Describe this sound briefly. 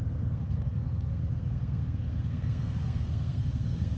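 Radial engine of a yellow agricultural aircraft running steadily on the ground, a loud, even low drone.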